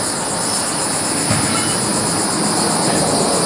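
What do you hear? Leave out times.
Grapple truck's engine and hydraulics running as its grapple works down in a gondola of concrete cross ties.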